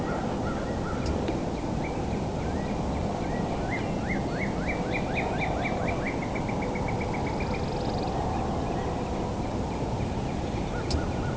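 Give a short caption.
Bird calling in three long runs of rapid, evenly spaced short notes, with a few shorter, lower runs between them, over a steady low background rush.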